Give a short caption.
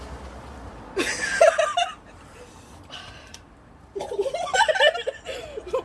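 Women laughing in quick bursts and blowing out hard breaths, reacting to the burn of extra-spicy noodles.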